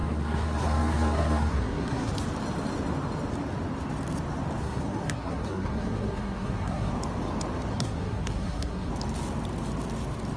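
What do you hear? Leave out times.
Background vehicle noise.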